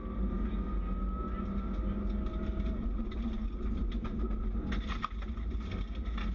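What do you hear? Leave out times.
Subaru Impreza rally car's flat-four engine running hard on a gravel stage, heard from inside the stripped cabin, with stones ticking against the underside.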